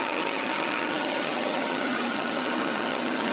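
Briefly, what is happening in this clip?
Bread crumb production line machinery running: a steady mechanical hum and whir with several held tones.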